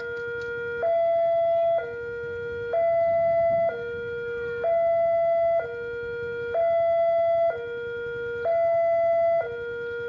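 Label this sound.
level-crossing siren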